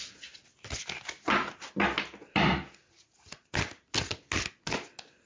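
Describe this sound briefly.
A deck of large oracle cards being shuffled by hand: an irregular run of card slaps and soft rustling as the cards slide over each other, with single cards laid down on a wooden table now and then.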